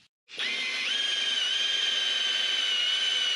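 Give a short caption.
Cordless drill boring a hole through a trolling motor's mounting plate.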